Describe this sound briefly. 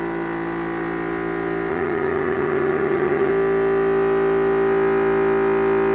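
Yong Heng 300-bar (4500 psi) electric PCP air compressor running steadily under load, pumping up pressure to test an adjusted regulator valve, its tone growing slowly louder as pressure builds.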